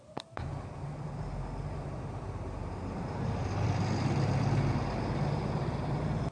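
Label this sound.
vehicle engine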